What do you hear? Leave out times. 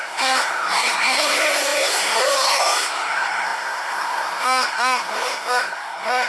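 Small two-stroke nitro engine of a Hobao Hyper ST 1/8 truggy, a Mac28 six-port, revving up and down over and over with a constantly wavering pitch, with a few short steadier stretches. The engine is tuned slightly rich from factory settings.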